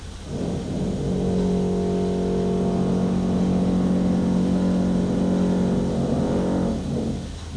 Rijeka, Croatia, Sunday Work - Sunday Work
AKG C414 Blumlein
23 March 2013, ~13:00